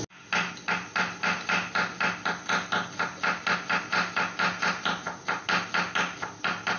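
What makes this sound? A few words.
knocks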